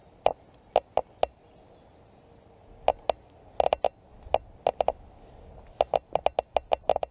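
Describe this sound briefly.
Airsoft guns firing.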